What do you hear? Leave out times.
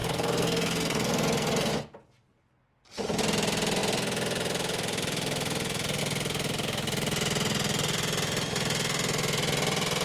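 Cordless drill driving a nibbler attachment, punching its way through the steel front guard panel to open a round hole out into an oval: a fast, steady mechanical chatter.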